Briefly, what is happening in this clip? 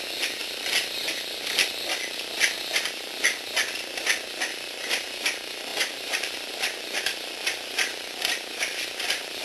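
Lego Technic Power Functions motor driving a plastic gear train and walking legs.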